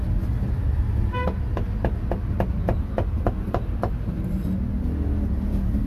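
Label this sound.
meat cleaver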